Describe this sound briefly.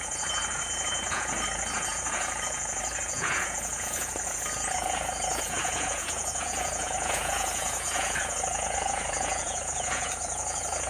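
Evening pond chorus.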